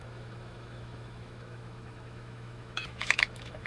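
A steady low hum, then about three seconds in a short run of crinkling and crackling as a stick of butter is peeled out of its foil wrapper.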